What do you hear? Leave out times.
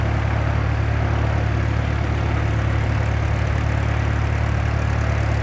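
Robinson R22 Beta helicopter in flight: a steady drone from its piston engine and two-blade main rotor, unchanging throughout.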